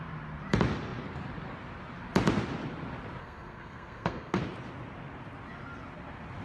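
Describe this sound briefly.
Aerial firework shells bursting overhead.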